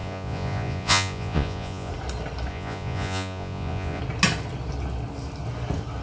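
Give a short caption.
Metal slotted spatula clinking and scraping against a metal cooking pot while stuffed peppers are lifted out of thick sauce.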